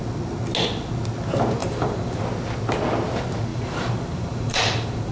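Two sharp clicks about four seconds apart from the controls of a homemade Bop It–style game being pressed during play, with fainter handling clicks between them over a steady low hum.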